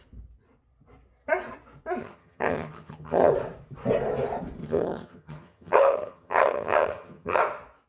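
Labrador retriever barking, about ten loud barks in a run starting about one and a half seconds in, a few of them drawn out longer.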